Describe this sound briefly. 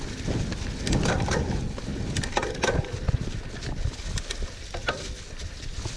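Cube Reaction GTC hardtail mountain bike ridden fast over a bumpy, leaf-covered dirt singletrack, heard from the handlebars: a constant rattle and rumble of the bike over the rough ground, tyres crunching through dry leaves and twigs, and wind on the microphone.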